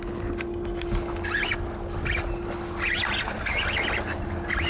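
Birds chattering in short bursts of calls every second or so, over a steady low hum and a low rumble.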